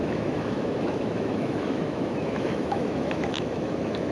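Steady rushing noise of river water and wind around kayaks on the move, with one sharp click about three and a half seconds in.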